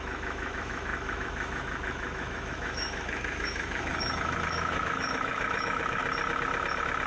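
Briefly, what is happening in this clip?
Band sawmill running steadily.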